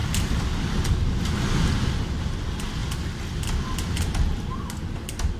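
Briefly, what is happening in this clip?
Storm wind gusting with heavy rain: a rushing noise with a deep low rumble and many sharp taps of drops striking the window glass.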